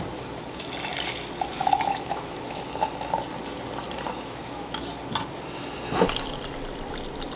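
Coffee poured from a French press through a small mesh strainer into a stoneware mug: a steady trickling pour, with a couple of light clicks in the second half.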